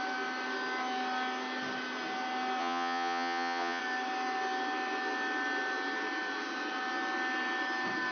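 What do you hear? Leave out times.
Small robot vacuum cleaner running steadily across a hard wooden floor: a constant motor and fan whine with a few steady high tones over the suction noise.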